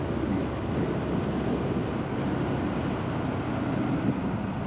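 Honda Super Cub's small single-cylinder engine running steadily while riding at an even pace, with road and wind noise.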